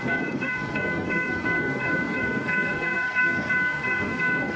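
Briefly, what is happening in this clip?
Railroad grade-crossing bell ringing in fast, even, repeated strikes.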